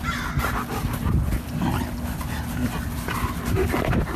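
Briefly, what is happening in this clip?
Two German Shepherds eating raw chicken from a steel bowl.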